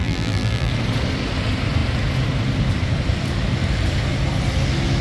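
Steady road traffic noise on a busy city street: a continuous low rumble of vehicle engines and tyres, with no sudden events.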